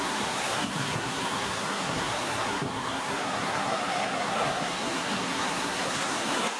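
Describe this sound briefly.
Steady rushing noise of wind blowing over open river water.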